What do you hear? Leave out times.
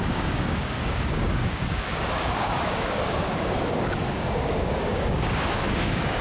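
Steady roar of a tall waterfall pounding close by, with wind and spray buffeting the microphone.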